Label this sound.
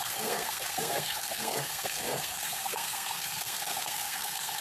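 water tap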